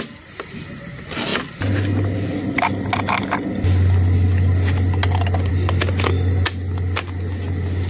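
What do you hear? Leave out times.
Knife tapping and cutting on a plastic chopping board as ginger, garlic and green chillies are chopped, with crickets chirping steadily.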